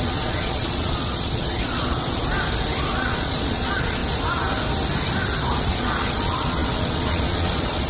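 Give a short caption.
Steady high-pitched insect drone with birds calling repeatedly over it.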